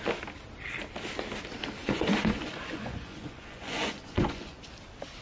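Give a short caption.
Wrapping paper and ribbon rustling as hands work a ribbon around a paper-wrapped gift box.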